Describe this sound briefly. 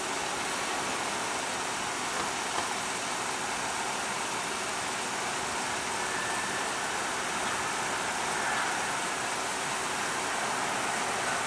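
Boeing 767-400ER on final approach, its jet engines making a steady, even noise, mixed with road traffic.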